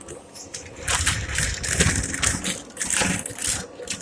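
Irregular rustling and rubbing noise of a handheld camera or phone being moved in the hand, fingers and fabric brushing the microphone.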